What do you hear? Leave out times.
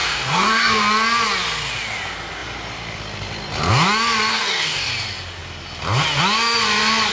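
Chainsaw revved in repeated bursts.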